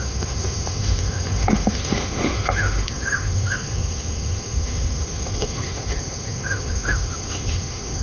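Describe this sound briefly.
Steady high-pitched drone of insects, crickets or cicadas.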